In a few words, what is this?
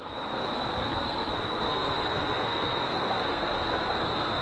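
street ambience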